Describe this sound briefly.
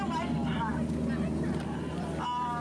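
Voices talking over the steady low hum of the tour boat's motor.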